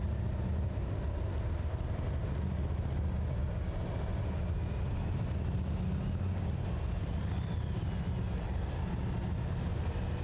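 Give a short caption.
A procession of police motorcycles riding past in lines, their engines making a steady, continuous low rumble.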